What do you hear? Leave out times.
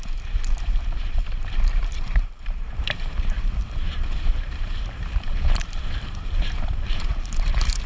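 E-bike ridden fast.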